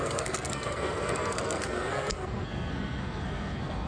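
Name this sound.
gas torch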